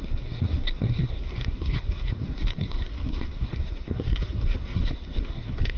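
Running footsteps on a dirt forest trail: a quick, uneven series of low thuds, picked up by a GoPro carried by the runner.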